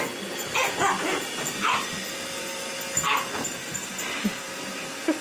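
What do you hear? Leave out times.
A pug barking in short, sharp barks at a running Roomba robot vacuum, whose steady motor hum carries on underneath. The barks come in four spells.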